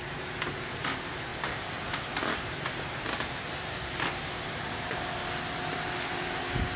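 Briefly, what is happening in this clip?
Steady low hum of a large hall's ventilation, with scattered light clicks and taps.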